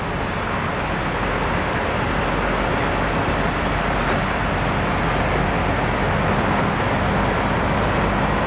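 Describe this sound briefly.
Miniature-railway diesel locomotive engines running steadily.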